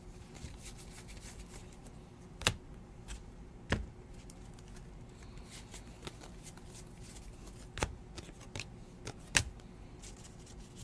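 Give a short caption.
Donruss basketball trading cards being flipped through by hand, one card at a time.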